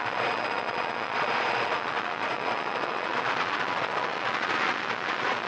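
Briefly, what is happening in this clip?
Electric motor and pusher propeller of an FX-61 Phantom flying wing in flight, heard from its onboard camera.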